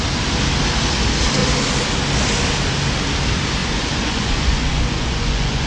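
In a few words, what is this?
wind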